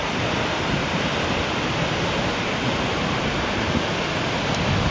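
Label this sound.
waterfall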